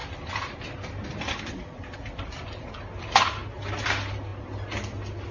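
Indoor shop room tone: a steady low hum with scattered soft knocks and rustles at irregular moments, and one sharper click a little past halfway.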